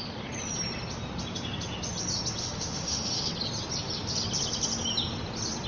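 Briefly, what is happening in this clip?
Small birds chirping and calling continuously: many short, high falling notes and quick trills, over steady low background noise.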